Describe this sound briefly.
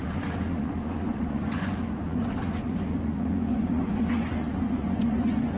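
A steady low mechanical hum, like an idling engine or running machine, with scattered brief scraping and clicking sounds.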